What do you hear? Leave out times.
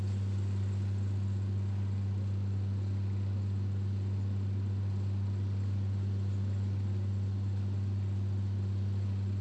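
Backhoe excavator's diesel engine running with a loud, steady low hum that does not change, heard from inside the operator's cab.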